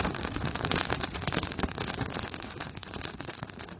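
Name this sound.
fire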